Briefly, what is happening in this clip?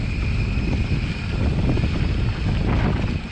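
Mountain bike rolling fast down a dirt single-track: wind buffeting the camera's microphone and the tyres rumbling over the trail.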